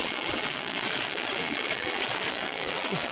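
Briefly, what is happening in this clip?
Steady rush of water running in a small stream.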